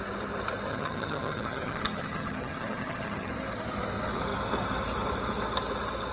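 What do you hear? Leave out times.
Zelmer Next jug blender's motor running steadily, blending milk with berries and apple. A few sharp clicks come through it, which the cook takes for a cherry pit knocking about in the jar.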